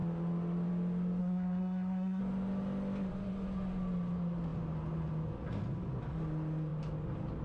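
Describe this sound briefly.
Mini race car engine running hard at high revs. Its note holds and slowly climbs over long stretches, with several short dips and blips where the driver lifts off and changes gear.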